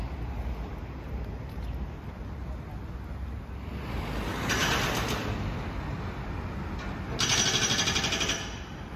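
City street ambience with a steady low traffic rumble. About seven and a half seconds in, a loud, rapid mechanical rattle lasts about a second.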